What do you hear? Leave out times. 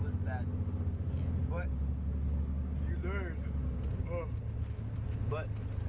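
Express bus engine and road drone heard from inside the cabin, low and steady.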